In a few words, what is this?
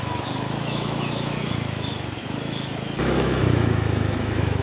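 motorcycle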